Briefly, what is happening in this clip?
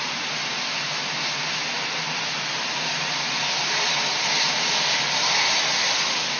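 Turbine helicopter engines running steadily, an even rushing drone with a thin high whine held throughout.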